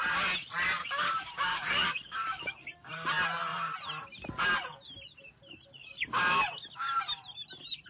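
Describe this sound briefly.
A boxful of young native × Rhode Island Red cross chicks peeping continuously, many shrill cheeps overlapping, with the knocks and rustle of the cardboard box as they are lifted out by hand.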